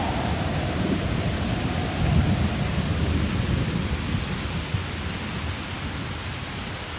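Thunderstorm recording: a steady hiss of rain with an uneven rumble of thunder underneath, slowly growing quieter.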